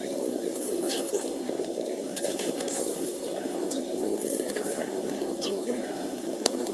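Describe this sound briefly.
Small songbirds chirping now and then in the tree around the nest, over a steady low hum.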